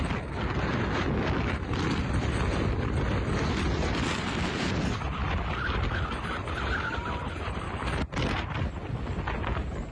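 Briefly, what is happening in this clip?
Strong, gusty wind buffeting the microphone: a loud, rumbling roar with irregular thumps as the gusts hit.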